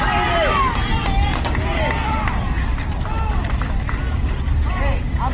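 Young girls' voices calling and shouting across a softball field, several at once and none clearly worded, over a steady low rumble.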